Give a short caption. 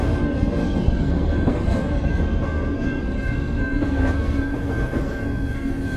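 Freight train of loaded flatcars rolling past at steady speed: a continuous rumble of wheels on rail with irregular clacks over the joints, and a steady high tone underneath.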